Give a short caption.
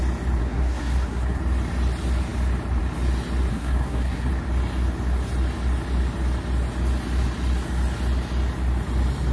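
A large engine idling steadily, a low, even throb.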